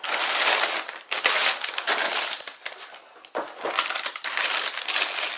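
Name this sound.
plastic bag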